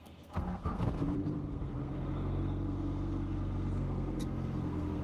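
Cold start of a right-hand-drive Honda CRX with a high-compression B20 engine: the engine catches about half a second in and settles into a steady idle, heard from inside the cabin.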